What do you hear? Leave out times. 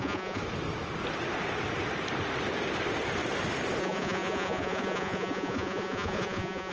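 Ocean surf washing over shoreline rocks.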